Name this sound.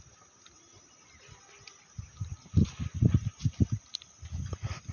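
handling noise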